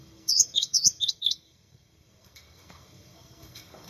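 Great tit (gelatik wingko) singing: a quick run of about six sharp, high, clipped notes, lasting about a second, starting about half a second in.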